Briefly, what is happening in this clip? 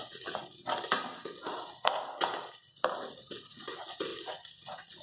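Plastic spoon stirring and scraping rice as it fries in oil in a metal pot.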